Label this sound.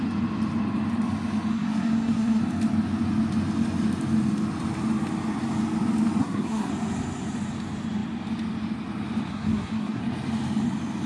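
skidder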